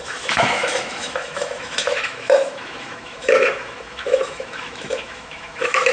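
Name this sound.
handling noise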